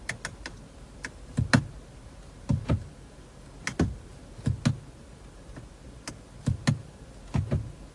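Mazda Connect commander control knob and its buttons clicking as they are turned and pressed through the infotainment menus: irregular sharp clicks, many in quick pairs, each with a dull low knock.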